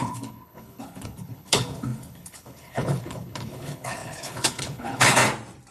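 Sheet-metal cabinet of a Drean Next front-loading washing machine being lifted off the tub: irregular knocks, scrapes and clatters of metal and plastic, loudest about five seconds in.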